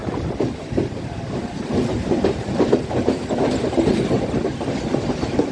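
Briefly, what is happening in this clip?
Passenger train carriage running on jointed track, heard through an open doorway: a steady rolling rumble with irregular clickety-clack from the wheels over rail joints and points.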